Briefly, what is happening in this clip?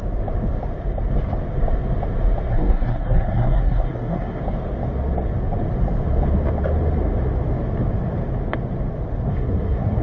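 In-cabin road noise of a 2020 Toyota Corolla driving on wet, slushy pavement, heard through a dashcam's built-in microphone: a steady low rumble of tyres and engine with a watery hiss from the wet road.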